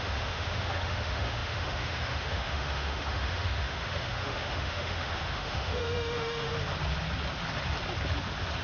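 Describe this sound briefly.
Water from an artificial rock waterfall splashing steadily into a small pool, with a steady low rumble beneath it.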